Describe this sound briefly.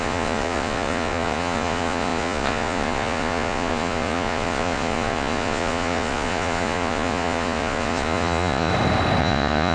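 Heavy diesel engines of an excavator and farm tractors running steadily, a low engine hum.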